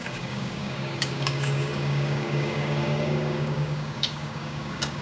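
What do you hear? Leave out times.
Metal spoon clinking against a dish during eating.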